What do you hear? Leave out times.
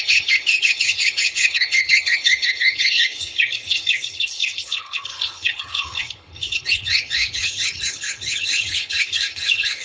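Swiftlet lure calls.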